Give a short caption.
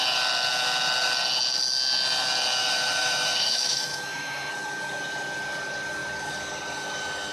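CNC mill spindle driving a 0.8 module disc gear cutter through a brass blank.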